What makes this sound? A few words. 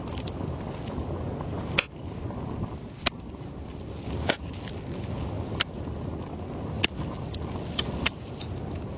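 axe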